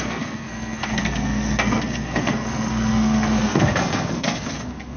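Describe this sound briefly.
Amrep automated side-loader garbage truck working a curbside pickup: the engine revs up to power the hydraulic arm in long spells, with sharp air-brake hisses and squeals as the truck stops and pulls away.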